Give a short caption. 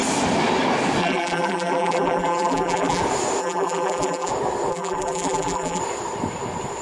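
Electric express passenger trains passing at speed on overhead-wired main-line track.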